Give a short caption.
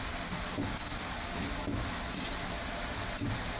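Intermittent light metallic clicks and clinks of hand tools and hardware being worked on a garage door's spring fittings.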